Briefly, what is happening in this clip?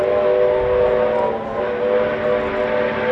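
Steam locomotive whistle sounding a long chord of several notes.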